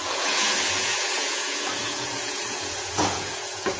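Hot tempering oil poured from a small pan into a pot of liquid, sizzling and hissing; the hiss starts suddenly and slowly fades. Two short clicks near the end.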